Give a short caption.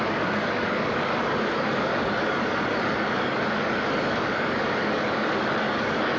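John Deere PowerTech 4.5-litre four-cylinder turbocharged diesel driving a 100 kW MTU Onsite Energy standby generator, running at constant speed while supplying load. A loud, even drone with a steady hum, no change in pitch or level.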